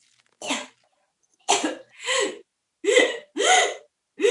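A person making short, breathy vocal bursts, about six in a row roughly half a second apart, starting about half a second in.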